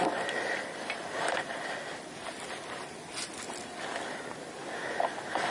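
Dry grass rustling and crackling as it is handled close by, with a few sharp clicks, the loudest about a second in and near the end.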